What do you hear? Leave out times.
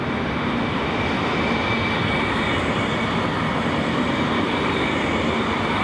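Modern low-floor articulated tram rolling past close by on street track.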